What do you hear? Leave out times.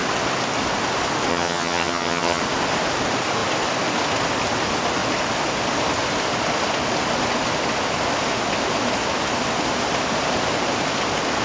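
Rainy-season rain falling steadily on trees, sand and a wooden shelter, an even hiss that never lets up.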